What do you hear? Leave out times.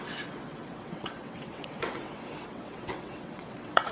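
Silicone spatula scraping and tapping against a glass mixing bowl and a metal loaf tin as a thick, doughy sweet mixture is scooped out. It makes a series of light scrapes and knocks.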